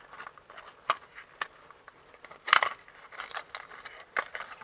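A fishing lure's clear plastic blister pack being handled and pried open: scattered crinkles and clicks, with one loud snap of plastic a little under three seconds in.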